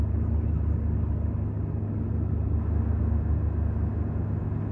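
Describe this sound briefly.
Airbus A320 cabin noise in flight.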